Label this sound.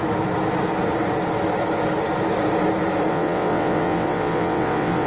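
model jet turbine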